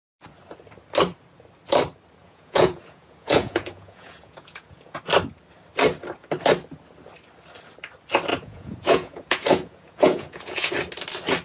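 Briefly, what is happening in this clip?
Foam-bead slime (floam) squeezed and stretched by hand: dense crackling and popping.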